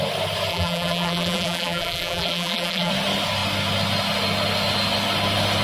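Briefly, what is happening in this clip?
Hino 500 series truck's diesel engine pulling steadily up a slippery muddy slope, a deep, bassy drone that slowly grows louder as the truck comes closer.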